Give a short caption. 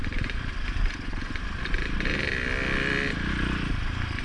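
Dirt bike engine running while being ridden on a rough trail, its note rising and falling with the throttle.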